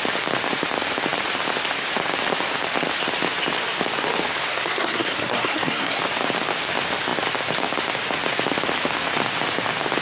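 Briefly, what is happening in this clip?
Steady rain falling on forest leaves: a constant hiss dotted with many small drop ticks.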